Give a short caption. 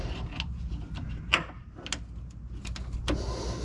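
Irregular clicks and knocks of hand tools and parts being handled during mechanical work, over a steady low hum.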